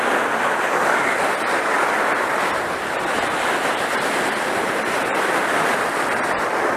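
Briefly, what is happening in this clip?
Shallow surf breaking and washing over sand in a steady rush of water, with wind buffeting the microphone.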